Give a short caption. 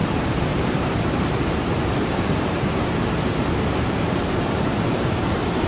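Fast mountain river rushing through whitewater rapids: a steady, unbroken rush of churning water, heaviest in the low range.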